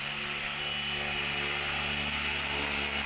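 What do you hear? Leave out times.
Electric RC helicopter on Flywing FW450 V3 mechanics flying and hovering: a steady high motor whine over rotor noise, growing gradually louder as it comes in low.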